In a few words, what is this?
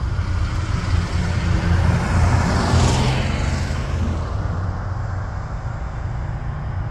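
traffic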